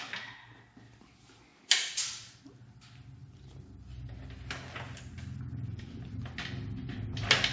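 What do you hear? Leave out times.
Scattered clicks and knocks as a Toyota Tacoma grille and its small fasteners are handled on a workbench.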